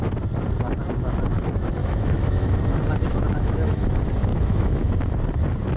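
Wind buffeting the microphone of a motorcycle being ridden at speed, a steady low rumble with road and engine noise underneath.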